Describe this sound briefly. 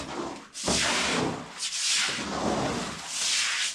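Stiff straw brooms scrubbing a wet floor in rapid, rasping strokes.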